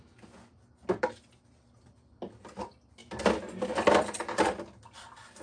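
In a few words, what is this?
water tap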